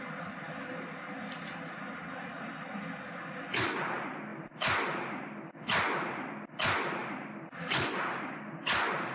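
Six revolver shots at about one per second from a Colt Army Special revolver firing through a billy club barrel extension, starting about three and a half seconds in. Each shot rings out and decays in the indoor range.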